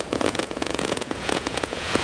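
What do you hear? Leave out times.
Fireworks display: a dense, continuous run of bangs, pops and crackling from bursting shells.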